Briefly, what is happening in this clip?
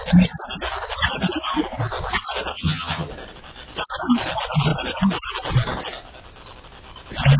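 A priest's voice speaking faintly into a lectern microphone, with short pauses.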